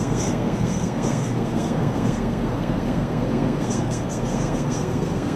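Whiteboard marker writing on a whiteboard, its tip squeaking faintly in short high strokes. The strokes come in two runs, with a pause of about a second between them.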